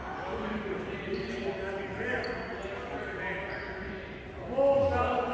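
Many boys' voices chattering and calling in a large, echoing gymnasium, with short squeaks of sneakers on the hardwood floor. About four and a half seconds in, one voice rises to a loud shout of "Oh, let's go!"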